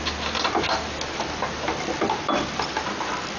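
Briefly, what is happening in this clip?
Irregular light clicks and taps of a wire and fingers brushing against the wiring harness and metal parts under a pinball playfield, as a laser lead is fished up through a hole.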